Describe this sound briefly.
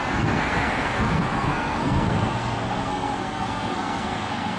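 Street traffic noise as an electric bus pulls away.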